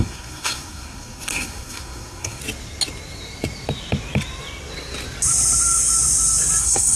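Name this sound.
woodworking tool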